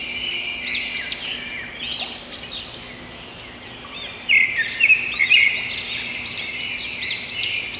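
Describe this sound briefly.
Small birds chirping and twittering.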